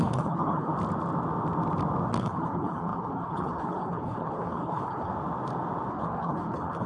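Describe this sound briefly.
Ford Mondeo Mk3 heard from inside the cabin, its engine running at a steady pitch with a constant hum.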